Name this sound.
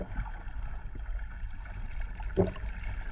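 water splashing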